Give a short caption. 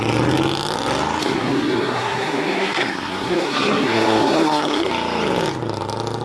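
A pickup truck's engine revving hard, its pitch sweeping up and down again and again, while the rear tyres spin in a smoky burnout.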